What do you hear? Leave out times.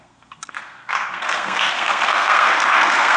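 Church congregation applauding.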